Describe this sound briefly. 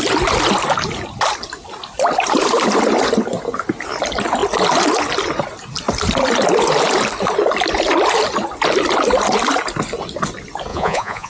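Kayak paddle strokes.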